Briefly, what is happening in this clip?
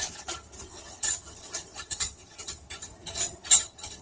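Small clicks, taps and rustles of a low-profile graphics card and its metal slot bracket being handled and fitted by hand.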